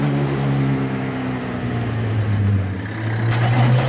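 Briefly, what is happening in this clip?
Supercar and race-car engines accelerating hard, one car after another, their pitch climbing and dropping back through quick gear changes.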